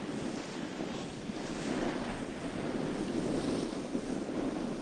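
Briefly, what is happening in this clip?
Wind rushing over the camera's microphone during a downhill run.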